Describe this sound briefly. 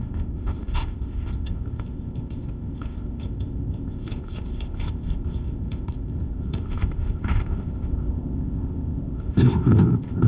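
Lamp receptacle being fitted into its metal fixture bracket with a screwdriver: small clicks, taps and scrapes of plastic and metal parts being handled.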